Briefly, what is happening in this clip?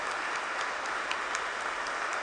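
A large congregation applauding.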